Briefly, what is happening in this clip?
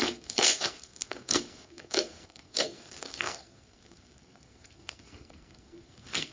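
Thick glossy slime being stretched, squeezed and pressed by hand, giving sticky crackling and popping in clusters, with a few short pauses between handlings.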